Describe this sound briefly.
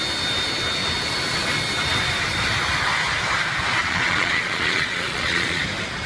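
Jet airliner's engines running.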